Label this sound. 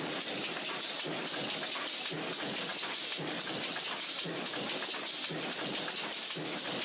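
stamping press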